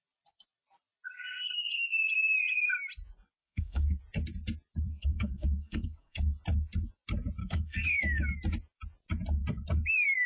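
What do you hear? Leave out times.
Common starlings fighting inside a nest box: two drawn-out whistled screeches, each gliding slightly down.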